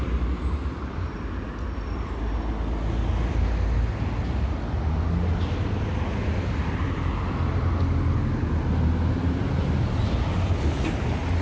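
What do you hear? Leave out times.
Town street traffic: steady road noise from passing cars and other motor vehicles.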